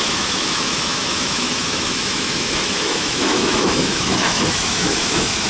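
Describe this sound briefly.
Small consumer pressure washer spraying a high-pressure jet of water against a UTV's wheel and body panels.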